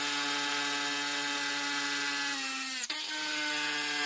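Cordless drill motor whining steadily as a multi-purpose masonry bit bores into a clay brick. About three seconds in, the motor's pitch sags and it stops for a moment, then spins back up and runs on steadily.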